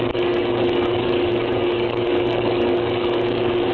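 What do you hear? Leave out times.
Metal lathe running steadily with its chuck spinning a steel pin: an even mechanical hum that holds one pitch throughout.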